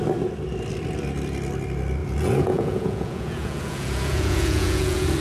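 A car engine running at a steady rumble and blipped twice in quick revs that rise in pitch, one right at the start and another about two and a half seconds in.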